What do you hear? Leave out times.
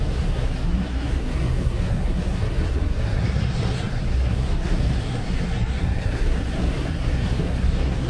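Steady road noise from a moving motorbike: a low rumble of wind on the microphone and engine, with the surrounding motorbike and car traffic.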